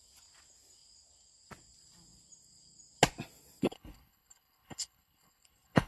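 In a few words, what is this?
wood sawing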